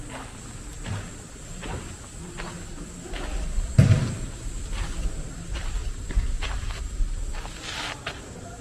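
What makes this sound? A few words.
footsteps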